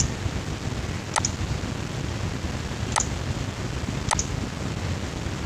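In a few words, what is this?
computer mouse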